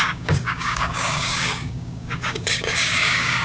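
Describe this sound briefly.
A hardcover picture book being opened and its pages turned by hand: stiff paper and the cover rustling and rubbing close to the microphone, with several soft taps and ticks of the book against the wooden table.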